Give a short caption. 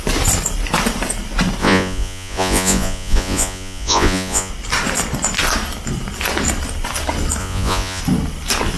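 Footsteps scuffing and crunching on the loose, rocky floor of a cave: faint, irregular clicks and scrapes over a low steady hum.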